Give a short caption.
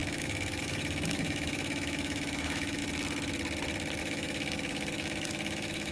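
Microcosm M89 miniature oscillating-cylinder steam engine running steadily on steam from its solid-fuel-fired brass boiler, a steady mechanical run with a high hiss.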